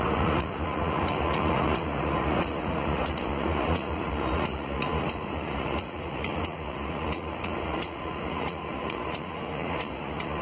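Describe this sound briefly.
Freight train rolling slowly past.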